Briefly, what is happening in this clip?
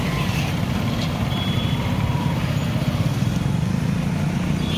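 Many motorcycles and scooters idling and pulling away together: a steady low engine drone, with short high horn beeps now and then.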